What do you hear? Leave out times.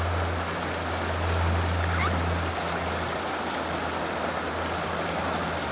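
Rushing river water through rapids, a steady even rush.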